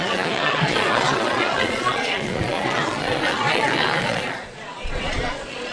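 Crowd chatter in a large hall: many people talking at once, no single voice standing out, fading about four and a half seconds in. About five seconds in there is a brief low thump.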